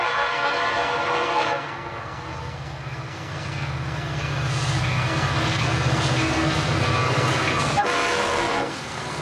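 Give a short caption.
Conrail diesel freight train passing: the locomotive's air horn sounds one long blast.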